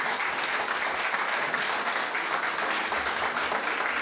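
Small audience applauding, steady dense hand-clapping.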